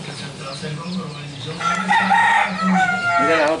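A rooster crowing once, about two seconds in: one long call that glides down in pitch at its end.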